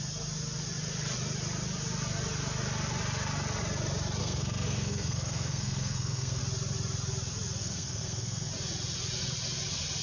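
Steady outdoor background: a low rumble, like a distant vehicle, that swells gradually toward the middle and eases off again, over a constant high hiss.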